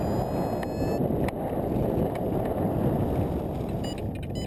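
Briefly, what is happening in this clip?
Wind rushing over a camera microphone mounted on a hang glider's control bar in flight, a loud steady rumble.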